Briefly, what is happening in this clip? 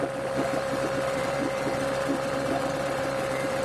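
Force (Chrysler) 9.9 hp twin-cylinder two-stroke outboard running steadily with its lower unit in a tank of churning water. It runs with a newly replaced water-pump impeller, pumping cooling water and not overheating.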